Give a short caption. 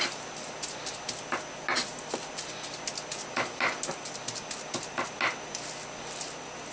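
Kitchen knife chopping and mincing raw sardine with miso and green onion on a wooden cutting board: sharp knocks of the blade on the board in irregular bursts of a few quick strokes, with pauses between.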